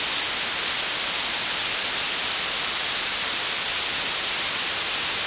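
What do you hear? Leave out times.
Steady static hiss, even throughout with no other sound: noise on the audio track of a VHS tape transfer.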